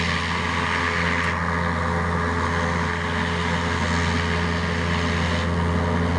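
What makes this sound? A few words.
turboprop aircraft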